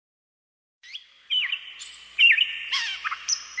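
Birds chirping and singing, starting about a second in: a quick string of short, sweeping whistled calls that grows busier toward the end.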